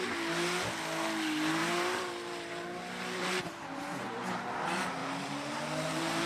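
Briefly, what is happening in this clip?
Nissan 370Z's V6 held at high revs while its rear tyres squeal through a smoky burnout and donuts; the engine note wavers up and down as the revs rise and fall.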